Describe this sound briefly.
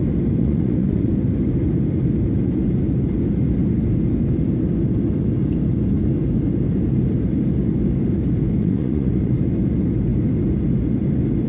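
Jet airliner cabin noise in flight: a loud, steady low rumble of engines and airflow that does not change.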